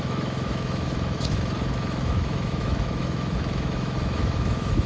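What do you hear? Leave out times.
Small engine running steadily.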